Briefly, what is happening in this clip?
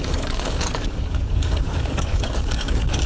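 Steady wind rush and buffeting on a chest-mounted action camera's microphone as a mountain bike descends a dirt singletrack at speed, with the tyres rumbling and the bike rattling over the dirt underneath.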